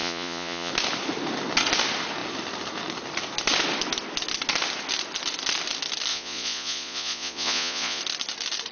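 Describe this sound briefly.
Ground fountain firework spraying sparks.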